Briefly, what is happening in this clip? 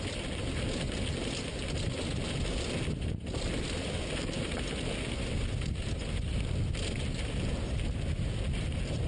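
A downhill mountain bike ridden fast on a dusty dirt trail: tyres crunching over dirt and gravel and the bike rattling, under heavy wind buffeting on the camera microphone. The noise is loud and constant, briefly easing a few times.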